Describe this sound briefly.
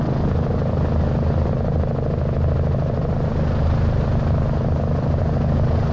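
Bell 429 twin-turbine helicopter in flight.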